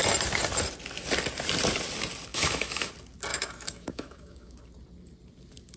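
Plastic shopping bag rustling and crinkling as metal ring drawer pulls are handled, then a few light clinks of the pulls against each other and the stone countertop about three and a half seconds in.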